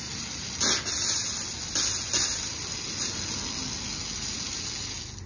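Water under full garden-hose pressure jetting out of the open end of a soldered copper pipe assembly, a loud steady hiss of spray that swells briefly twice and cuts off about five seconds in.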